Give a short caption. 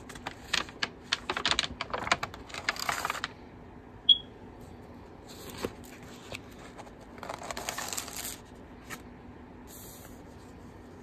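Pages of a spiral-bound sketchbook being turned and smoothed flat by hand: bouts of paper rustling and crinkling with sharp little clicks, about five of them with quiet gaps between.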